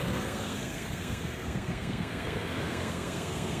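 Steady road traffic noise from cars passing on a city street, mixed with wind noise on the microphone.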